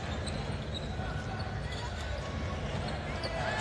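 Courtside sound of a live basketball game: a basketball dribbling on a hardwood court over a steady low arena hum.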